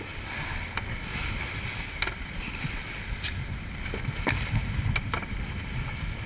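Water rushing and splashing along the hull of a wooden log canoe sailing hard, with wind buffeting the microphone. A few sharp knocks punctuate it, the loudest about four seconds in.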